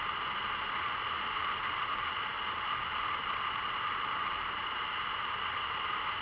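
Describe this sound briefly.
Motorcycle cruising at steady speed on an open road, heard from on the bike: a constant rush of wind and road noise over the engine.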